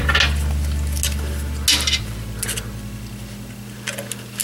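Scattered sharp metallic clicks and clinks of bolts and nuts being fitted by hand as an onboard air compressor is lined up with its mounting holes, over a low steady hum.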